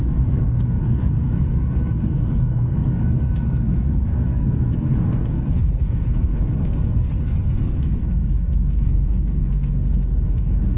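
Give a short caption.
Boeing 737-900ER heard from inside the passenger cabin: a steady low rumble of engines and airflow, with a few faint steady engine tones above it.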